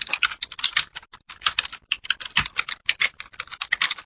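Typing on a computer keyboard: a fast, uneven run of key clicks with a few louder keystrokes.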